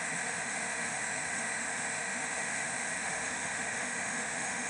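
CNC-converted Logan 12-inch metal lathe running steadily as its carbide insert takes a turning cut on a metal pulley blank, throwing off chips.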